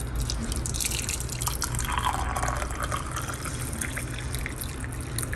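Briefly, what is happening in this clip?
Hot water poured in a thin stream into a ceramic mug holding a tea bag, trickling and splashing.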